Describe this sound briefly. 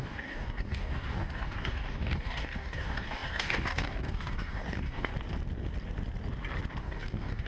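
Wind buffeting a GoPro Hero3 Black's microphone over the rattle and clatter of a mountain bike and the crunch of its tyres riding down a rocky dirt singletrack, with a steady rush of noise throughout.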